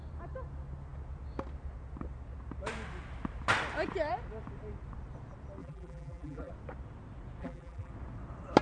Quatre joueurs sur les courts de tennis près de la courbe de la RD991 assez fréquentée, impulsions sonores des frappes de balles. Enregistreur ZoomH4npro posé à plat au sol.
Auvergne-Rhône-Alpes, France métropolitaine, France, 28 June 2022, 17:15